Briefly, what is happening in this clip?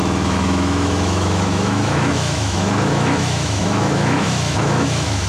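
Volkswagen air-cooled flat-four engine of a Kadron dune buggy running loud.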